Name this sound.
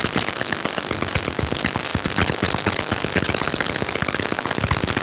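clicks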